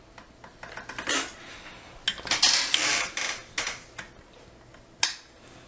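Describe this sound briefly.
Hard objects being handled on a worktop.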